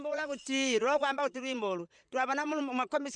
Kariyangwe, Binga, Zimbabwe - Playing Chilimba...
Chilimba is a traditional form of entertainment among the Batonga. Playing Chilimba involves a group of people, often women, in joyful singing, drumming and dancing. The lyrics of the Chilimba songs may however also contain teachings, such as here, “don’t fall in love with a married person”.
In contemporary Chitonga, the word “chilimba” also means “radio”.